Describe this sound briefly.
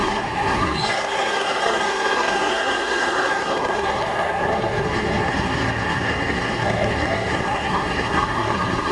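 Passenger train passing close by on the station track.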